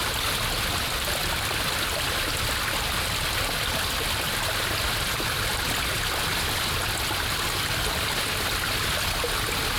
Zhonggua Rd., Puli Township, 南投縣 - Small brook
Small brook
Binaural recordings
Sony PCM D100+ Soundman OKM II